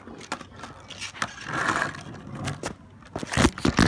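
Skateboard wheels rolling on tarmac with a few small clicks, then near the end a cluster of loud clacks as the board is popped and slams down on a frontside 180 attempt that is almost landed.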